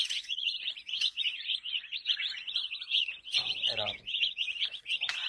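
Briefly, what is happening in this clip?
A flock of young chicken chicks peeping continuously, many rapid cheeps overlapping into a dense, high chorus.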